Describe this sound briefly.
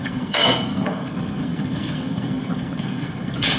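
Short splashes of liquid over a steady low hum.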